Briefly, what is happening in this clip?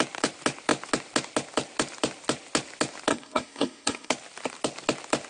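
Glass-breaker spike on the butt of an Elite Force tactical knife hammering a nail head into a log.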